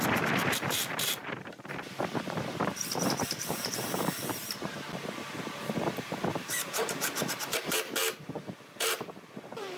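Cordless impact driver driving long wood screws into a pine table frame, hammering in several short bursts with pauses between them.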